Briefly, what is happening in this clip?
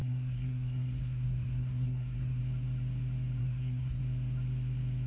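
Steady low drone of a first-generation Chevrolet Colorado's engine idling, heard from inside the cab.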